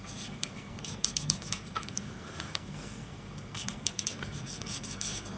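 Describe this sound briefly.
Felt tip of a Stampin' Blends alcohol marker (dark Mint Macaron) scratching over cardstock in quick, short colouring strokes. The strokes come in quiet runs, broken by a few brief pauses.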